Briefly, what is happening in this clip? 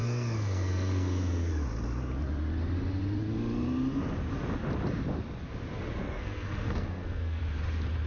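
Suzuki Bandit 600's inline-four engine under way, its pitch rising and dropping several times as the rider accelerates, shifts and slows, with wind rushing over the microphone.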